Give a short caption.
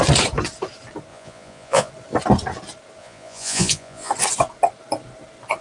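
Scattered light clicks and short rustles from things being handled on a desk.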